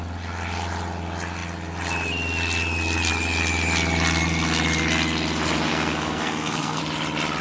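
Propeller airplane engine drone, steady and low, swelling a little midway, as for a small plane flying past. A thin whistle falls slowly in pitch over about three seconds in the first half.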